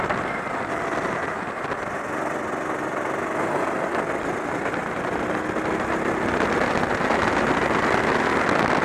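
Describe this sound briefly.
Kart engine running hard, heard from onboard, its pitch rising and falling with the throttle through the corners.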